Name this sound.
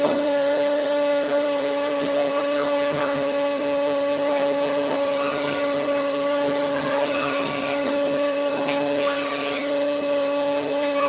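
electric motor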